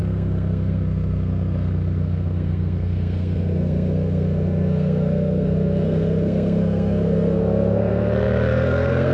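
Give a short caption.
Yamaha MT-07's parallel-twin engine through an aftermarket M4 exhaust, riding under way: the engine note rises and falls with throttle and gear changes.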